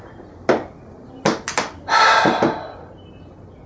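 A few short, sharp clicks and taps in the first two seconds, as a person handles a small object, then a breathy exhale of about a second that fades away.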